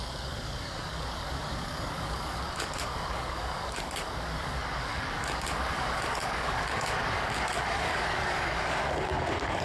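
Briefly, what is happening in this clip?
Diesel freight locomotive approaching.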